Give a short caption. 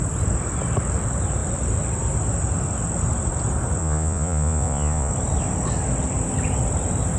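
Steady high-pitched insect chorus over a constant low rumble, with scattered short bird chirps.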